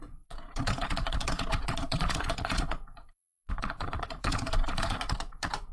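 Fast typing on a computer keyboard: a message being typed out in a few quick runs of key clicks, with short pauses between them.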